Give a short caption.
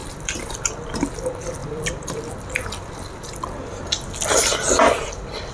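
Close-miked chewing and mouth clicks of two people eating rice and curry with their hands, with soft squelches of fingers mixing rice.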